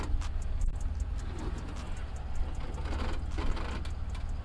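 Off-road vehicle engine running with a heavy, steady low rumble and a rapid, even ticking over it.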